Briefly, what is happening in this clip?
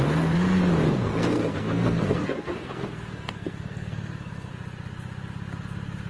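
Four-wheel-drive vehicle's engine revving up and down over and over as it climbs a steep dirt track.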